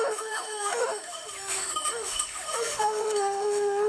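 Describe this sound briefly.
Scent hounds giving tongue.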